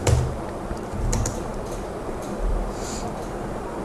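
A few separate keystrokes on a computer keyboard, single key presses spaced roughly a second apart, over a low background hum.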